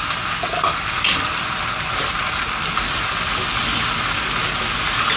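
Chicken, potatoes, onion and garlic sizzling steadily in a dry stainless steel pot, cooking in their own juices with no oil. A couple of light clicks come about half a second in.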